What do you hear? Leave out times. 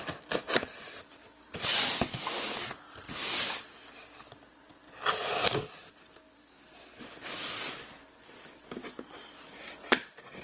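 Cardboard shipping box being handled and opened by hand.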